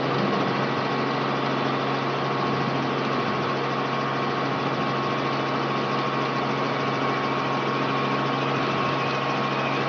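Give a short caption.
Robinson R44 helicopter's six-cylinder Lycoming piston engine and rotor running steadily under power, heard inside the cabin as it lifts off the runway and climbs away.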